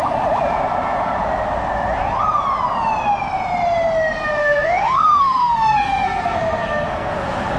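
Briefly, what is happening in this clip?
Emergency-vehicle siren, apparently from a police van on the street, sounding over steady city street noise. It moves between slow rising-and-falling wails and a fast warble.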